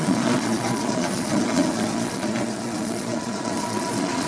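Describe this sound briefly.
Ōigawa Railway ED90 rack electric locomotive standing close by, running with a steady hum and a thin, steady high whine.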